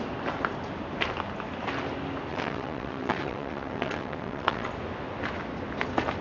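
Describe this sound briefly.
Footsteps on gravel at a slow walking pace, over a steady background noise.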